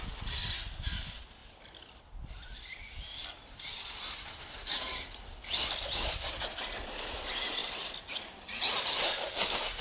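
Electric RC monster truck with a Leopard 1600kv brushless motor driving on asphalt. The motor and drivetrain whine rises in three bursts as the throttle is applied, over tyre and low rumbling noise.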